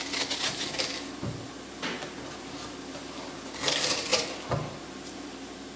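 A metal spoon scraping seeds and stringy pulp out of the inside of a halved pumpkin, in two spells of rough scraping, with a couple of soft knocks as the pumpkin shell shifts on the wooden board.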